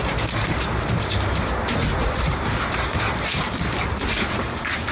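Saluki puppy's claws clicking on a tiled floor as it moves about, in quick irregular ticks, with a couple of soft thumps midway over a low rumble.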